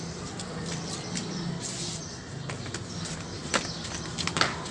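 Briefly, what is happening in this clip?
Water running from a garden hose and splashing onto a tiled roof floor, with scattered sharp clicks and knocks.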